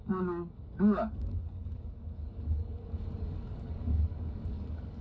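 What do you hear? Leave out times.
Steady low rumble of road and engine noise inside a moving bus.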